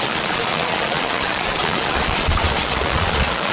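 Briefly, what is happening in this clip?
Small mountain stream running over stones, a steady rushing.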